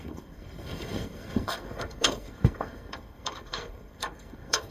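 Light, irregular clicks and taps of an exhaust pipe flange and its bolts being handled and fitted together by hand, with a soft thump near the middle.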